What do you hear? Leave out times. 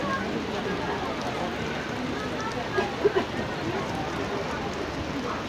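Heavy rain falling: a steady, even hiss of raindrops.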